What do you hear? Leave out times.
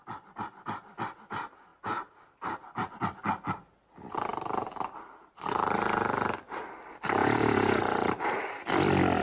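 Loud animal calls.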